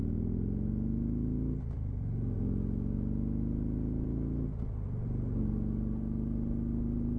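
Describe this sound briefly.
2015 Harley-Davidson Freewheeler trike's Twin Cam 103 V-twin on its stock exhaust, heard from the rider's helmet.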